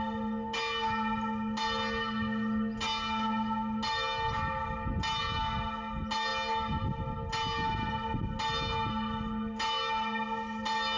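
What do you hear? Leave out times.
Full peal of four swinging church bells, tuned on G-flat and hung in the Tyrolean manner, rung together for midday.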